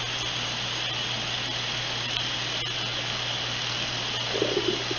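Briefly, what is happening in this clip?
Underwater hydrophone sound: a steady low hum and hiss.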